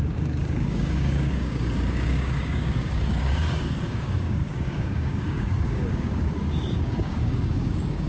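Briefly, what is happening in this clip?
Busy city road traffic heard while riding in it.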